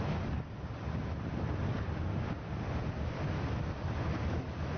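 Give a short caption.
Wind rushing over the microphone on a moving ship's deck, over a steady low rumble from the ship and the water churning through broken sea ice along its hull.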